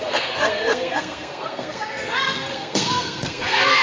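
Girls' voices calling out during a volleyball rally, with one sharp smack of a volleyball being hit about three seconds in.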